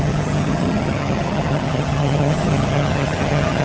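Motor vehicle engine running steadily with a low hum, growing slightly louder near the end.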